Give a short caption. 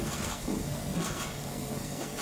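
Machinery of a mobile apple press running.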